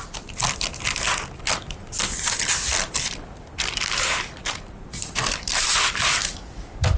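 Hands rustling the plastic bag wrapped around a projector and scraping against the styrofoam packing inside a cardboard box, in irregular bursts.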